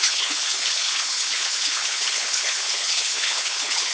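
Small waterfall spilling steadily down a rock face, an even hiss and patter of falling water.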